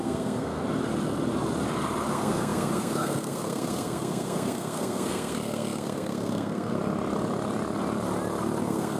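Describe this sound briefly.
Several racing go-karts with 5 hp Briggs & Stratton flathead (Raptor) engines running hard around a dirt oval, their engines overlapping in a continuous drone.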